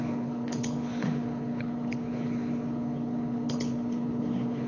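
A few faint computer mouse clicks, a pair of them near the end, over a steady low background hum.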